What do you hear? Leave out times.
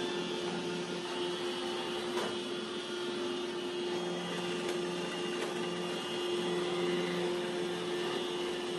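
iRobot Roomba J7+ robot vacuum running.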